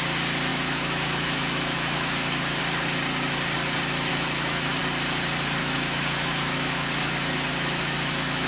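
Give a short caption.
Engine and pump of a hot-water pressure washer running at a steady speed.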